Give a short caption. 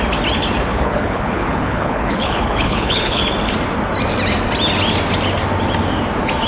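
Outdoor ambience of small birds chirping on and off over a steady background hiss, with a low rumble underneath.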